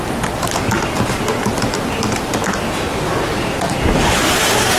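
Typing on an early-2008 MacBook Pro's keyboard to enter a login password: a run of irregular key clicks over about three seconds, followed near the end by a soft rushing hiss.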